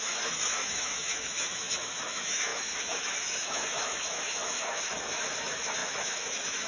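Force dryer blowing a steady, loud hiss of air through its hose nozzle, blasting water out of a wet dog's coat after a bath.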